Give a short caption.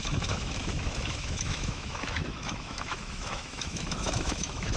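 Mountain bike riding fast down a loose rocky trail: tyres crunching over gravel and stones and the bike rattling over bumps, with wind buffeting the microphone.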